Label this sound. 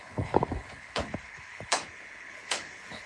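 clock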